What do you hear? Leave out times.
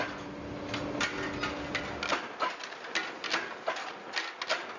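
Rolling mill running with a steady hum while a red-hot knife blank is worked through its steel rollers with tongs, giving repeated sharp metallic clacks and knocks.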